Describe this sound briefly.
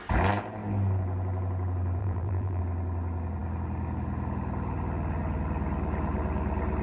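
Chevrolet Camaro SS LT1 V8 cold-starting after sitting for a week.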